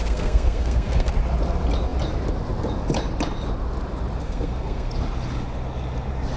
pigeons and trams behind Baltimarket
trams passing by, pigeons and locals walking behin the Baltimarket at Kopli street. (jaak sova)